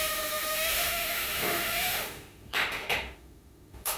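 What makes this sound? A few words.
quadcopter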